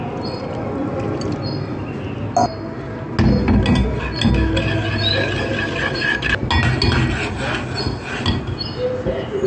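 A metal spoon clinks and scrapes against a metal pan while stirring a cocoa and sugar mixture. The clinking starts about a third of the way in and thins out near the end.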